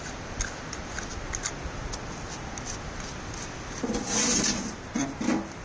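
Handling of a steel ammo-can stove and its bolt-on steel leg: faint small clinks, then a short scrape of metal about four seconds in as the can is tipped, followed by a few light knocks.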